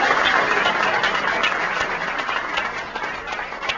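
Audience applauding: a dense patter of clapping that gradually fades, thinning to a few separate claps near the end.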